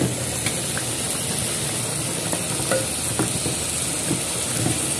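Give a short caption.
Bottle gourd pieces simmering in a clay pot with a steady hiss, stirred with a wooden spatula that knocks lightly against the pot now and then.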